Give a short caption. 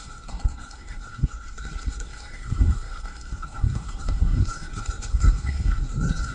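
Flock of sheep grazing.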